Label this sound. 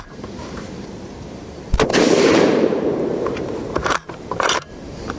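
rifle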